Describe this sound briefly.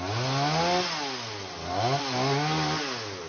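Chainsaw cutting branches, its engine revving up and dipping again and again under load.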